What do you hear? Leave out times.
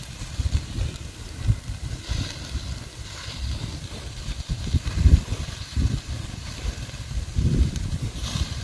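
Wind buffeting the microphone in uneven gusts, with a faint hiss of burger patties sizzling on a small charcoal grill.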